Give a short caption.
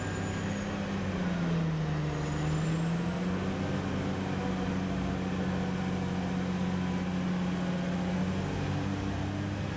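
Diesel engine of a Bauer MC 64 crawler crane running hard, its pitch dipping several times as the winches take the load of the diaphragm-wall grab.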